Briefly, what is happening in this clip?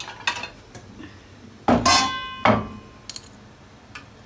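Kitchen dishes and utensils clinking, with a few light clicks and knocks.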